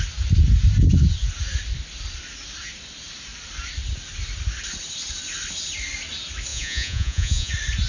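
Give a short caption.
Insects trilling steadily in the background.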